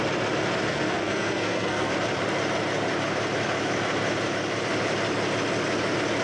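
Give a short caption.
Semi truck's diesel engine idling steadily up close.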